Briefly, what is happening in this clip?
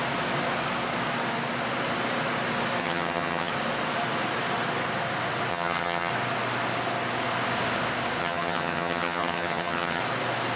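Loud, steady rushing noise with a low hum underneath, from a hydroelectric dam's water turbines and generators running.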